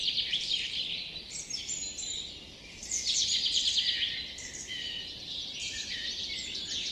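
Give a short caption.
Several birds chirping and singing together.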